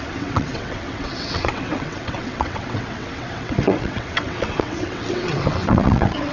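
Fruit slices being laid by hand onto cabbage-leaf dolma in an aluminium pot: scattered soft taps and clicks, with a cluster of louder knocks near the end.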